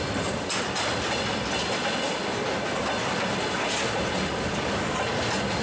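Freight train of rail tank cars rolling past at speed: a loud, steady rumble of steel wheels on the rails, with the clatter of wheels over the rail joints.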